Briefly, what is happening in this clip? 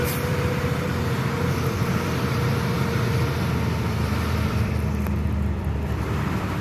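Truck engine running steadily at low speed, heard from inside the cab, with road noise.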